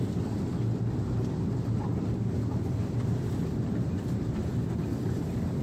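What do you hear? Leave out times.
Escalator running steadily: a continuous low mechanical hum and rumble, with a few faint clicks.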